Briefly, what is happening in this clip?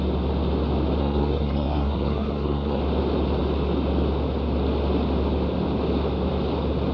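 Boat engine running steadily under way, a constant low drone over the rush of the churning wake.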